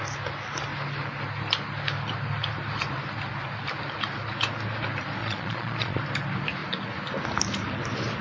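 Close-miked eating sounds of rice being eaten by hand: scattered small chewing and lip-smack clicks over a steady low hum.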